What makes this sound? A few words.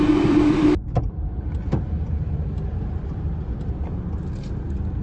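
blender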